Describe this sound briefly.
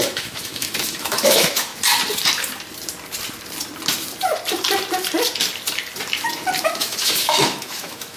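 Four-week-old puppies eating dry kibble from a steel bowl and a plastic bowl: a steady patter of clicks, crunches and bowl clinks, with paws rustling newspaper.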